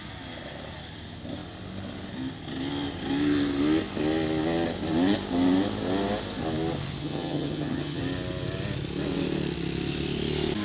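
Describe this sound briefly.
KTM dirt bike engine revving and accelerating on a dirt motocross track. The pitch climbs through the gears and drops off again and again.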